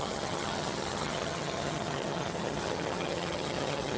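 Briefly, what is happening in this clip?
Drum wood chipper driven by an electric motor, running loud and steady while chipping logs, with a steady low hum under the noise of the wood being cut.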